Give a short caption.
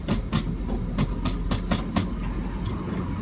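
Dry-erase marker writing on a whiteboard: a quick run of sharp taps and short scratchy strokes as figures and brackets are drawn, over a steady low rumble.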